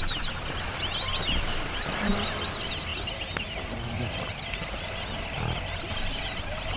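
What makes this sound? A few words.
hippo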